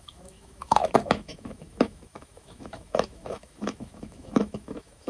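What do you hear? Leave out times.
Close-miked chewing of chalk.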